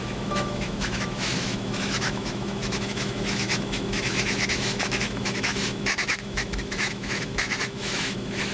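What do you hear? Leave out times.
Pencil writing on lined notebook paper: quick scratchy strokes for most of the time.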